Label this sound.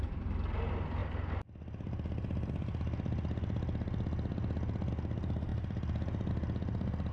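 boat engine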